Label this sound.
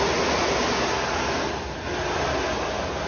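snowboard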